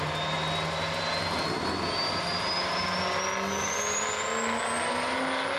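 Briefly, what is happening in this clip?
Chevy 2500 diesel pickup pulling a sled at full throttle.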